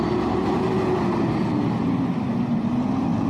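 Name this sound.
garbage truck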